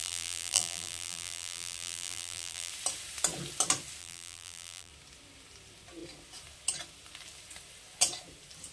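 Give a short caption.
Sliced onions sizzling in hot oil in a metal kadai as they are fried until golden brown, with a metal spatula scraping and tapping against the pan as they are stirred.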